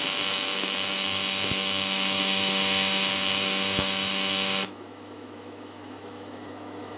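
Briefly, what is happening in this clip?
AC TIG arc from an R-Tech 261 inverter welder tacking a cracked aluminium casting.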